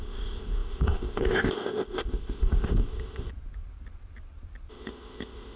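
Inflatable boat rocking on the sea, with a low rumble of water and wind on the raft-mounted camera. A cluster of loud knocks and bumps against the raft comes a second or two in, followed by faint regular ticking about three times a second.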